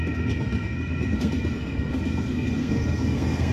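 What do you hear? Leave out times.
A KiwiRail freight train hauled by a DXB class (GE U26C) and a DFB class (EMD GT22MC) diesel-electric locomotive approaches over a level crossing, its engine rumble growing louder.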